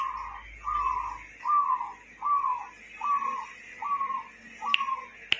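Zebra dove (perkutut) cooing: a steady series of about eight short coos, each dropping slightly at the end, a little under a second apart. A few sharp clicks come in among them, most near the end.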